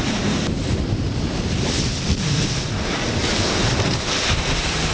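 Heavy wind buffeting the microphone over the rush and splash of spray off the hull of a bay boat running fast through choppy water.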